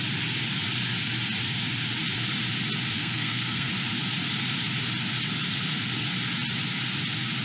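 Shelled corn pouring from a hopper-bottom grain trailer's open gate through a steel grate into a receiving pit. It makes a loud, steady rushing hiss with a low hum beneath it.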